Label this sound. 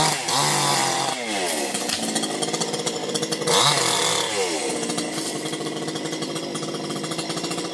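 chainsaw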